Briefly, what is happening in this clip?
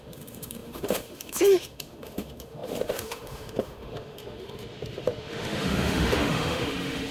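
Small metallic clicks, scrapes and handling noises of a 4 mm Allen key working screws out of the top plate of a dual fuel pump module.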